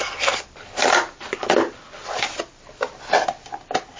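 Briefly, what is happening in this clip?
Product packaging being handled and opened: crinkling and tearing rustles in irregular bursts with short pauses.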